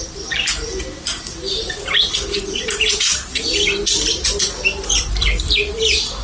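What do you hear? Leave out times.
Budgerigars chirping and chattering: many short, sharp chirps at irregular intervals.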